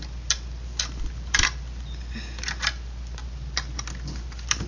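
Irregular light clicks and taps of plastic Lego pieces being handled, a cluster about halfway through and several more near the end, over a steady low hum.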